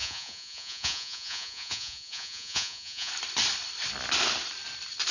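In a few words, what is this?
tree chopping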